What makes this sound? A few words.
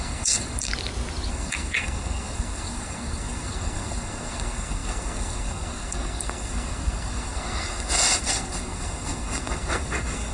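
puppy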